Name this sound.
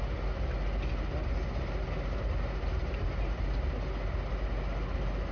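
diesel locomotive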